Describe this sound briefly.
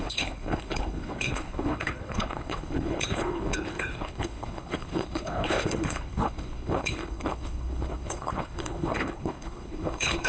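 Close-miked chewing and slurping of a stir-fried noodle dish, with several louder hazy mouthfuls. Chopsticks click and scrape against a porcelain bowl throughout, and the bowl rings briefly with some taps.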